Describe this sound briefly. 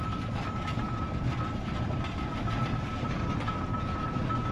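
Fowler steam ploughing engine running.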